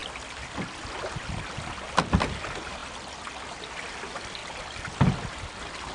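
Steady shoreline water noise, with two sharp knocks about three seconds apart as dive cylinders and gear are loaded into a small boat.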